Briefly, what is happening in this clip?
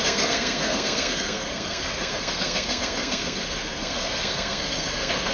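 Freight cars of a fast-moving CSX train, mostly covered hoppers, rolling past close by: a steady, loud noise of steel wheels running on the rails.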